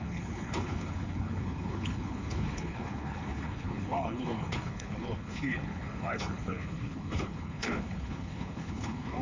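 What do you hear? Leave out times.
Scattered sharp metallic clicks and clinks of license-plate screws, washers and a screwdriver being handled against a plate and bumper. They come over a steady low engine hum.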